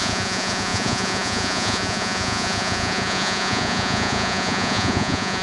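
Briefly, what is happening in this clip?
Diesel concrete mixer pump and its aggregate feeder running steadily.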